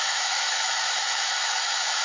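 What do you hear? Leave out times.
Metal lathe running through a turning cut on a metal rod, its motor-generator drive giving a steady whine and hiss with several fixed high tones.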